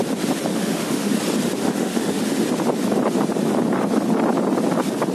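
Strong wind gusting through a large leafy tree, the leaves rustling, with wind buffeting the microphone in a steady, unbroken rush.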